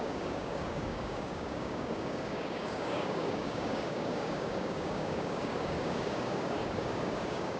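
Rough, churning inlet water rushing and splashing, a steady noise of surf and chop, with wind on the microphone.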